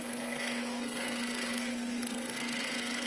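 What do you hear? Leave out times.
Wood lathe running with a steady motor hum while a hand-held turning chisel cuts a spinning wooden spindle, the rough hiss of the cut swelling and fading as the tool moves along the work.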